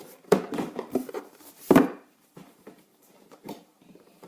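A cardboard box being handled and set down on a hard floor: a few knocks and bumps, the loudest about two seconds in, then fainter shuffling.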